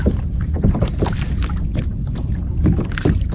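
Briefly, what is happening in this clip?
Wind buffeting the microphone over water lapping and splashing in small irregular slaps around a kayak.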